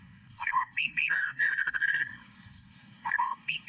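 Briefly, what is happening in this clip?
White-rumped shama singing bursts of rich, varied whistled phrases, with sliding notes.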